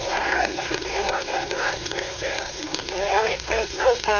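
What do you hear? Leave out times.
Several voices talking and calling over one another.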